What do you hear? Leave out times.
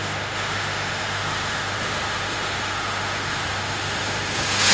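Ponsse Ergo forest harvester's diesel engine idling steadily.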